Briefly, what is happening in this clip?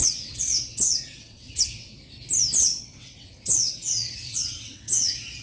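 Male buxtoni white-eye (pleci) calling a rival.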